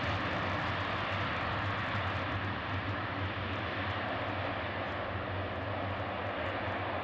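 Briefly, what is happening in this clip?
Four turboprop engines of a Lockheed C-130J Hercules on its landing roll.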